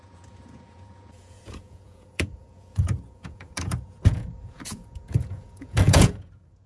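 A frozen-shut camper door being forced: a series of sharp knocks and rattling thuds about twice a second, ending in one louder, longer burst as the door gives.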